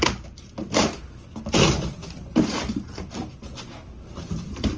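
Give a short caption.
Cardboard boxes being stomped flat under sneakers: irregular crunches and thumps of corrugated cardboard collapsing and tearing, over a steady low hum.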